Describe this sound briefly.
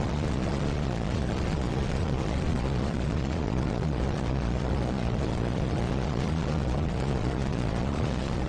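Heavy wind buffeting on the microphone of a motorcycle running flat out at top speed. The engine's steady drone sits underneath at a constant pitch.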